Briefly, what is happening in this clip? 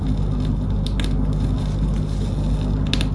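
Stylus tracking the silent groove of a 16 2/3 rpm record on a Philips record player: a steady low hum and surface hiss with scattered clicks and crackle from scratches in the vinyl.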